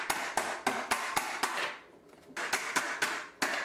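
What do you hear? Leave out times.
Clear plastic chocolate mold knocked against the countertop again and again, sharp clattering knocks in quick bunches with short pauses between, to tap frozen chocolates out of their cavities.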